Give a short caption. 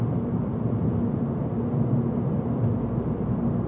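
Tōkaidō Shinkansen train running at speed, heard from inside the passenger cabin: a steady rumble of running noise with a constant low hum.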